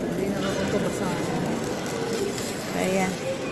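Indistinct voices of people talking around the camera, a steady background chatter with no single clear speaker.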